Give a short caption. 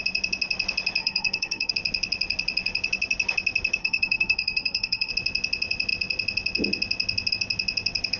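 A 3V active buzzer driven by a BC547 transistor circuit sounding one continuous high-pitched beep with a rapid, even flutter in level. A few faint clicks come from the circuit being handled.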